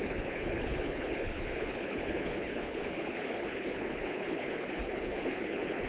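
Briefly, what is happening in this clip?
Water pouring over a beaver dam into a fast outflow channel.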